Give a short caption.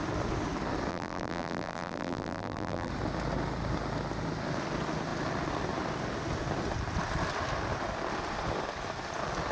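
Steady rain falling on the wet street, a continuous even hiss.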